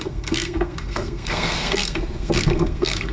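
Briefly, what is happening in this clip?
Two ratcheting screwdrivers, a Channellock and the identical MegaPro, driving screws into a wooden board: the ratchets tick quickly and unevenly on each back-stroke, with sharper clicks here and there.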